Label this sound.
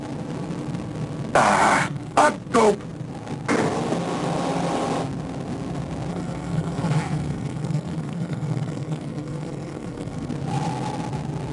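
submarine interior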